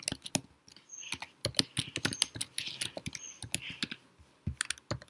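Typing on a computer keyboard: a run of quick keystroke clicks at uneven spacing.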